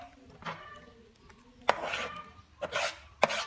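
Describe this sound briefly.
Metal spoon scraping round the bottom and sides of an aluminium pot while stirring thick, boiling-down energy-drink syrup.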